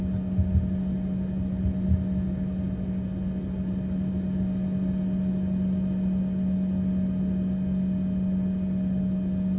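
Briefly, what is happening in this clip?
Cabin sound of an Embraer ERJ-135 regional jet taxiing: the rear-mounted Rolls-Royce AE 3007 turbofans hum steadily at idle over a low rumble.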